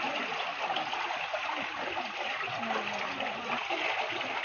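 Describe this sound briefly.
Steady rush of flood water flowing through a concrete chamber, with splashing as a bamboo-framed hand net is pushed and lifted through it.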